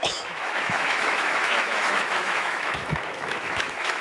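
Audience applauding steadily, with a short thump near the start.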